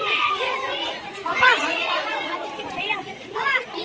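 Several children's voices talking and calling out over one another, none of it clear enough to make out as words.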